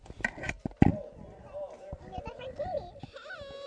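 A recorded voice raised in pitch with Audacity's Change Pitch effect, playing back: a high, thin voice drawing out the word "how" in long vowels that waver up and down.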